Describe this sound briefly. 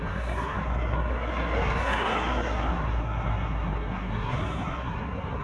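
A car being driven, heard from inside the cabin: a steady low engine and road rumble.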